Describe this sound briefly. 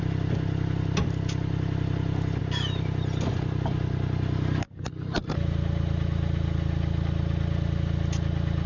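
Small three-cylinder mini-truck engine idling steadily.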